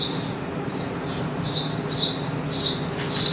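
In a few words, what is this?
bird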